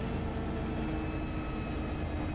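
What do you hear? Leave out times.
Interior sound of a Scania N113CRB bus with a Voith automatic gearbox on the move: its rear-mounted six-cylinder diesel engine and drivetrain run steadily, their tones rising and falling as the bus changes speed.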